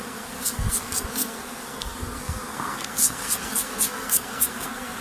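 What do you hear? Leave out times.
Honeybees buzzing steadily around an open hive.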